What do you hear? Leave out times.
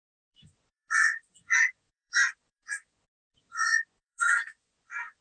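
About a dozen short, sharp computer-mouse clicks at an irregular pace.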